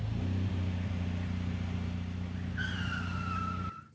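Motor vehicle engine running steadily as it drives in. About three quarters of the way through, a high squeal that falls slightly in pitch as it skids to a stop; the sound then cuts off suddenly.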